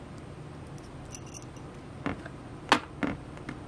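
Small hard plastic parts and a precision screwdriver handled in the fingers: a few faint ticks, then three sharper clicks in the second half, the middle one the loudest, over a steady low hum.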